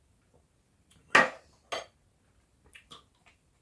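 Tableware handling: a sharp clack of a metal spoon about one and a half seconds in, a lighter knock half a second later, then a few faint ticks as the glass sauce bottle is handled.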